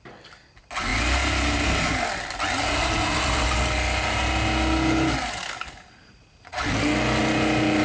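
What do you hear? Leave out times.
Electric fillet knife running in three bursts as bass are filleted.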